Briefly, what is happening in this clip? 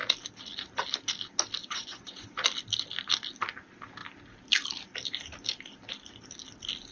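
Close-miked eating of spicy stir-fried instant noodles: wet chewing with many sharp mouth clicks at an irregular pace, and stretches of noodles being slurped in.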